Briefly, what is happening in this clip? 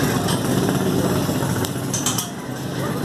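A motor vehicle engine runs close by, steady with a low hum, over faint background voices.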